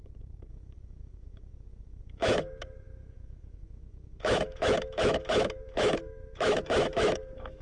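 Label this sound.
airsoft gun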